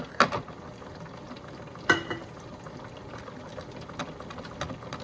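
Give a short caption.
Modified Miele toy washing machine running a wash, its small motor humming as the drum tumbles a wet toy turtle in soapy water.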